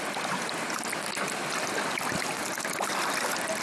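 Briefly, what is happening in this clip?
Kayak paddles dipping and pulling through calm water, with small irregular splashes and drips running off the blades over a soft steady water hiss.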